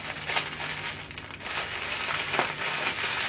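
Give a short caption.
Plastic packaging crinkling and rustling in uneven bursts as folded fabric items are pushed back into their bags and handled.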